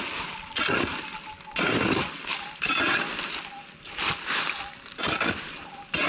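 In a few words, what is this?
mattock digging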